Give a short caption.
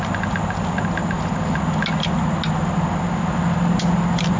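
Screwdriver turning the nut at the centre of a septic air pump's new rubber diaphragm: a run of small light clicks.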